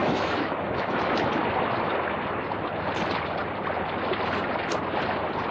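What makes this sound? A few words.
ocean waves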